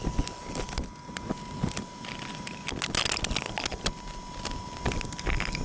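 Scattered light clicks and taps of small metal bolts and a hand tool as a plywood panel is fitted and bolted into a powder-coated steel frame.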